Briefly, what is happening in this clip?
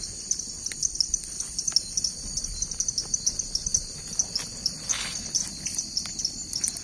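Night insect chorus: a steady, rapidly pulsing high-pitched trill that runs throughout, with scattered rustles and crackles of footsteps pushing through dry brush and grass.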